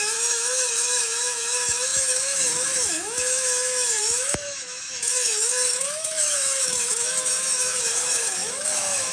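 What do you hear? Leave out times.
A power tool or motor running with a steady whine whose pitch wavers and dips sharply several times, as if bogging under load, over a continuous hiss.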